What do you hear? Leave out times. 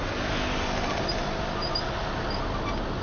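Steady rumble of a moving vehicle, with road and wind noise.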